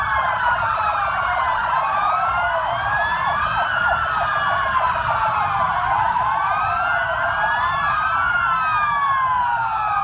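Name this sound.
police siren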